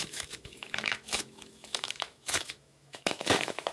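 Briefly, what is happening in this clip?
Dried plaster clay shell cracking and crunching as hands squeeze it into soft clay: dense runs of small crackles and snaps.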